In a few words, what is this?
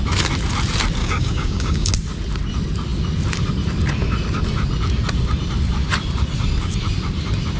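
dog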